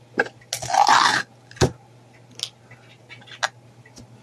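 A knife scraping in a jar of cinnamon spread and the jar's lid being handled and screwed on: a short scrape about a second in, a sharp click just before two seconds, then a few faint clicks.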